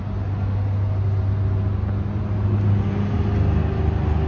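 Steady low drone of a motor vehicle engine running, with a slight rise in pitch about three seconds in.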